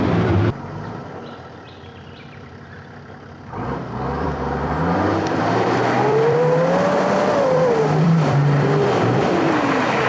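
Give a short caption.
Four-wheel-drive engines revving up and down again and again while driving through mud and water.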